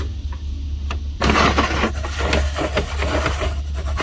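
Plastic scraping and light clicks of a toy dollhouse elevator being worked by hand, with a longer scraping stretch about one and a half seconds in, over a steady low hum.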